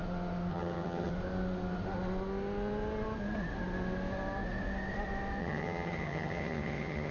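Yamaha XJ6's 600 cc inline-four engine accelerating hard through the gears, its pitch climbing with a brief dip at each of several upshifts. Wind rushes over the helmet-mounted camera.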